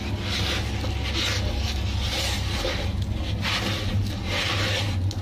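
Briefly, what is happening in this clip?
A hand rubbing softened butter and granulated sugar against the bottom of a clay dish, creaming them together.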